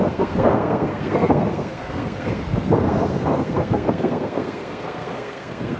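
Busy open-air crowd ambience: indistinct chatter of many passers-by, with wind gusting on the microphone, the gusts easing off in the last second or two.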